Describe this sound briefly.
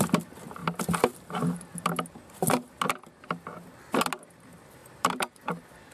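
Irregular rapid tapping and clicking of live prawns and fish flipping against a plastic crate, in clusters with brief lulls.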